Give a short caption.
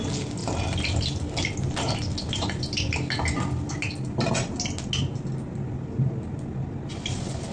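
Hot oil in a kadai crackling and sizzling around a battered fritter.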